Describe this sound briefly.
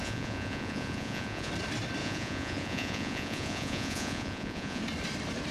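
Double-stack intermodal container train rolling steadily past: a continuous heavy rumble of the well cars with the clickety-clack of wheels over rail joints and the crossing.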